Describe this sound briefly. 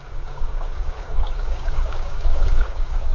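River ambience: flowing water with a low rumble that rises and falls.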